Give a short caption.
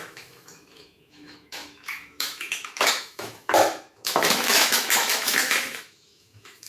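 Close-up eating sounds: scattered clicks and taps.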